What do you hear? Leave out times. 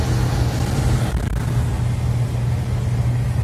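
Cabin noise of a moving vehicle on a wet road: a steady low engine drone with tyre hiss.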